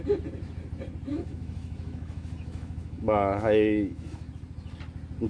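A small engine running steadily at idle, a low even hum throughout. About three seconds in there is one drawn-out call, and speech starts near the end.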